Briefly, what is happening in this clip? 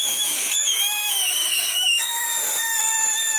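Pneumatic die grinder running at high speed, grinding rust off a steel frame rail and floor pan: a steady high-pitched whine whose pitch wavers as the wheel bites into the metal.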